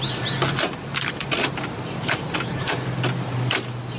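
A portable cassette boombox being handled as a tape is loaded: a run of sharp, irregular plastic clicks and clatter from the tape deck and its buttons.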